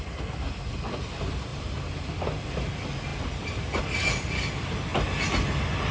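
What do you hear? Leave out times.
KiHa 200 diesel railcar pulling into a station: it grows louder as it approaches, with clicks over the rail joints and brief wheel and brake squeals.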